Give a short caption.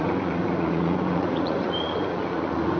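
A steady low engine hum, with a few short, high bird chirps over it.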